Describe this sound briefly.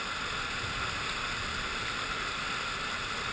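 Steady rush of river whitewater, an even hiss without breaks.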